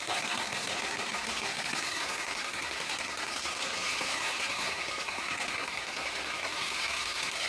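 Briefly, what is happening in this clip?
Hydraulic breaker on a backhoe pounding concrete in rapid blows over the running engine.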